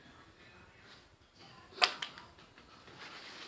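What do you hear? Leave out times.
Handling noise from rocket motor parts on a table.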